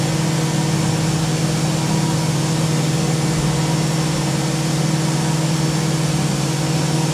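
CNC milling machine running steadily as a small end mill cuts slots in a metal plate: an even mechanical hum with a few steady tones and a hiss over it.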